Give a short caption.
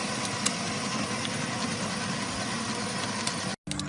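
Electric ride-on toy car driving, its small motors whirring over the hiss of its plastic wheels rolling on pavement.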